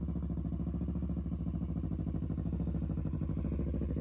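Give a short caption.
2020 Kawasaki Z650's parallel-twin engine through a Hindle aftermarket exhaust, starting cold and idling.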